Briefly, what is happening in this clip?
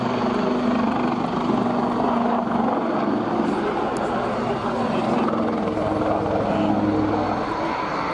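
Westland Wildcat helicopter flying a display, its rotors and twin turboshaft engines giving a steady, continuous noise with a thin high whine above it.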